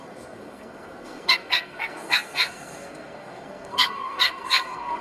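A dog barking in short, sharp barks: five quick ones about one and a half seconds in, then three more near the end.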